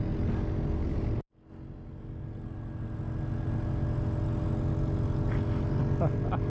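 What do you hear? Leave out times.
Boat motor running steadily with the boat under way.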